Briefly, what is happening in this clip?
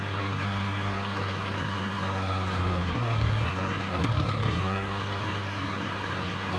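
Dynahoe 160 backhoe engine running steadily.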